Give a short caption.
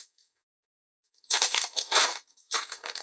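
Foil booster pack wrapper of a Digimon card game pack crinkling as it is handled and opened.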